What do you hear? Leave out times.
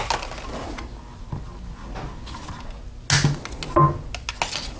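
Diagonal cutters snipping the tails off nylon zip ties.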